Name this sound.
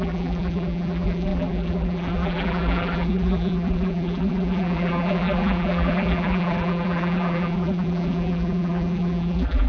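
machinery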